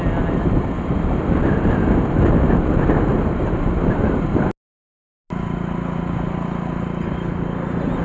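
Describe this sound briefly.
Outdoor rumble of wind buffeting a phone microphone. After a brief cut to silence, a steady low mechanical hum returns, typical of a vehicle engine.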